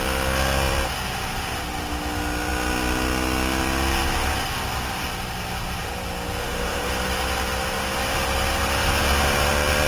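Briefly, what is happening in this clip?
Triumph Thruxton 900's parallel-twin engine, breathing through a D&D 2-into-1 exhaust and jetted carbs, pulling on the move.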